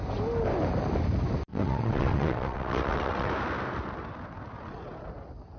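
Heavy wind buffeting the microphone of a phone held up through the sunroof of a moving car, a loud, rough rumbling rush. It cuts out for an instant about one and a half seconds in, then carries on and fades over the last couple of seconds.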